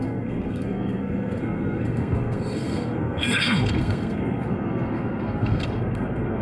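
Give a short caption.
Steady road noise inside a moving car's cabin: tyres and engine at motorway speed.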